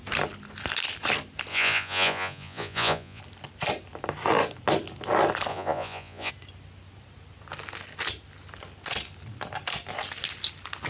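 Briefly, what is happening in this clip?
Pink slime mixed with sprinkles, beads and glitter being stretched, pulled and pressed by hand, making crackling pops and squelches in quick runs.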